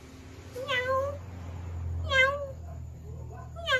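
Domestic cat meowing three times, about a second and a half apart, each a short call that dips and levels off in pitch.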